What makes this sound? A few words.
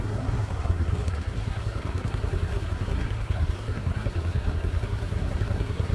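UTV engine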